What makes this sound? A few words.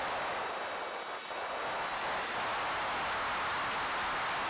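wind noise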